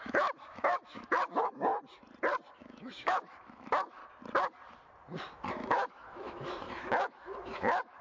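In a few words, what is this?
dog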